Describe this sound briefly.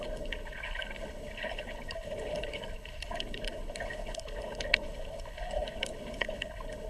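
Muffled underwater water noise picked up by a submerged camera.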